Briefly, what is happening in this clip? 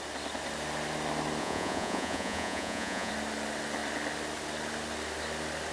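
Diesel engines of heavily loaded trucks running as they take a road bend: a steady engine hum over a constant hiss of road and air noise.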